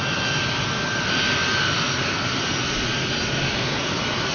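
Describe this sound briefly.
Jet engines of a Boeing C-17 Globemaster III running on the airfield, a steady rushing noise with a high whine, growing gradually louder.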